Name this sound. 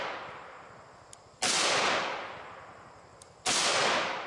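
rifle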